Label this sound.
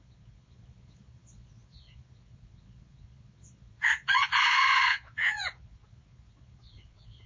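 rooster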